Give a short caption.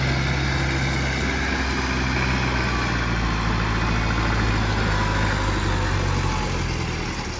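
Kubota M8200 tractor's four-cylinder turbo diesel engine running steadily as the tractor drives.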